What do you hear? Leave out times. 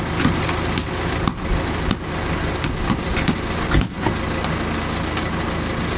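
Basketball bouncing on wet paving stones: a series of irregularly spaced thuds as it is thrown up and dribbled, over a steady low background noise.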